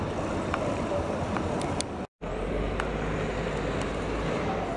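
Street ambience with steady traffic noise and a few light clicks. It cuts out for a moment a little over two seconds in, then a low rumble runs for about two seconds.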